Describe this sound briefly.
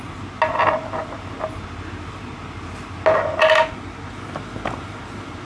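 Shoes and a metal shoe-polish tin being handled and set down on a hard floor.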